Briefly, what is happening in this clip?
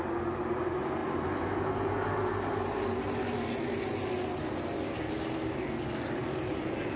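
A field of Sportsman stock cars racing around a short oval track, their engines blending into one loud, steady drone that rises and falls slightly as the pack moves around the turn.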